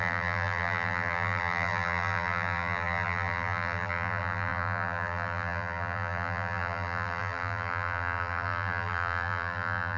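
International Harvester 5288 tractor's six-cylinder diesel engine running steadily under load while pulling a plow through corn stalks, a low steady drone that slowly grows fainter as the tractor moves away. A short click comes just before the end.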